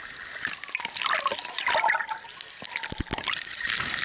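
Seawater splashing and gurgling around a handheld camera as it is dipped under the surface and brought back up, with three short dull knocks a little past three seconds in.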